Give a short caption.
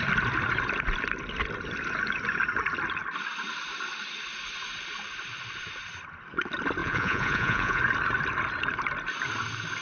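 Scuba breathing heard underwater.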